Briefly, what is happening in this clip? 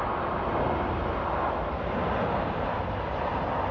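Airbus Beluga XL's twin Rolls-Royce Trent 700 turbofans making a loud jet roar as the aircraft climbs away at take-off power.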